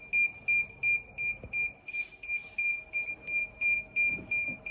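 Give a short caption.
DJI RC remote controller beeping in linking mode while pairing with a DJI Mini 3 Pro.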